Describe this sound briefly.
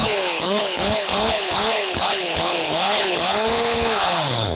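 Stihl chainsaw with a 40 cm bar and full-chisel chain cutting through a log.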